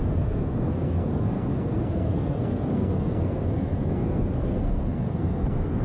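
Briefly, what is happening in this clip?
Deep, steady rushing roar of a waterfall.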